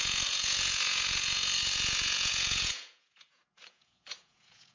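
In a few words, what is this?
impact wrench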